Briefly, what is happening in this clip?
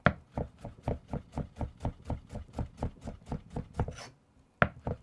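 Chef's knife mincing an onion on a cutting board.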